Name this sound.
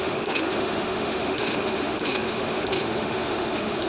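scissors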